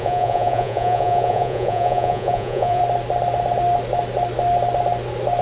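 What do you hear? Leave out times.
Morse code (CW) at about 20 words per minute received on an Icom IC-7300 on 40 metres: a single tone of about 700 Hz keyed in dots and dashes over band hiss narrowed by a 500 Hz filter.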